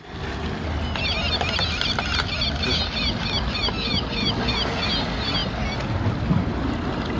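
Open-sea ambience of wind and waves that starts suddenly just after the beginning as a steady wash. Between about a half and five and a half seconds in, a run of short high squeaks comes about three a second, with a few knocks early in that run.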